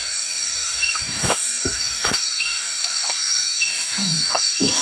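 Steady high chirring of night insects, with a few faint knocks and rustles as a gill net is hauled in by hand over the bow of a wooden boat.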